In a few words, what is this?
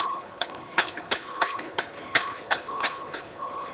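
clicks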